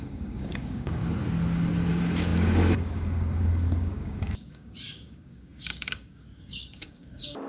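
A low, steady engine hum that grows louder, then stops abruptly about four and a half seconds in; a few faint short clicks or chirps follow.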